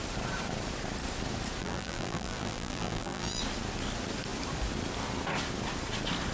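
Kitten purring close to the microphone, with scattered light clicks and rustles from the wand toy it is chewing and batting; a sharper click comes about three seconds in.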